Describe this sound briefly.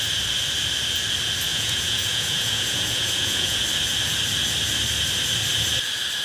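Steady, high-pitched chorus of jungle insects.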